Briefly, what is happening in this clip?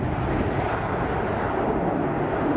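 Jet engine of an F-16 Fighting Falcon fighter running at display power, a loud continuous jet noise picked up by a camera's built-in microphone. A pitch within the noise falls slowly throughout as the jet climbs away.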